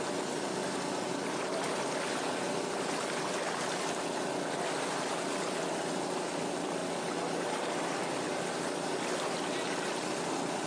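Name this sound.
boat engine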